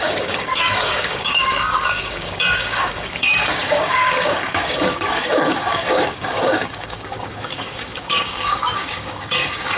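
Metal spatula stirring a thick chicken curry in a metal kadai, scraping and knocking against the pan about eight times with short metallic rings, over the sizzle of the gravy cooking down uncovered.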